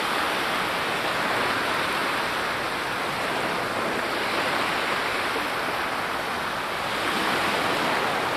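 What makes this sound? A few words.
ocean waves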